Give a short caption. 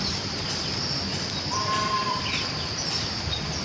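Insects droning steadily at a high pitch.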